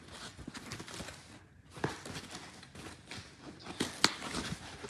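Irregular rustling, clicks and taps of a clock's packaging being handled and opened during unboxing, with a sharper knock about two seconds in and a louder click a little after four seconds.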